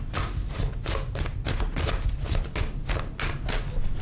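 A tarot deck being overhand-shuffled by hand: a quiet, even run of short card slaps and flicks, about four a second.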